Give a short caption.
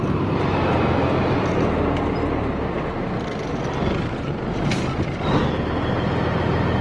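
Caterpillar diesel engine of a Peterbilt 362 cabover truck running at low speed, heard from inside the cab, its note shifting as the truck creeps along.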